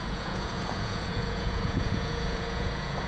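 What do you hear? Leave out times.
Mazda RX-8's twin-rotor rotary engine idling steadily.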